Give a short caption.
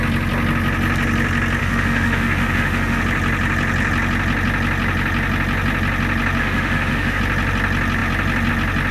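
The truck's 7.3-litre V8 diesel engine running steadily at idle with a diesel clatter while the bucket boom is being worked.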